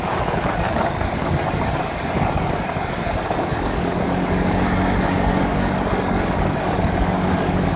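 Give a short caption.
ATV engine running under way.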